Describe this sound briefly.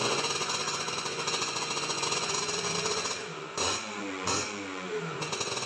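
Kawasaki Ninja 150 RR's two-stroke single-cylinder engine revved with the bike standing.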